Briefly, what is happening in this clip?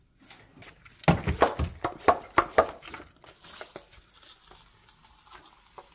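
Hand spray bottle spraying cleaner inside a refrigerator compartment.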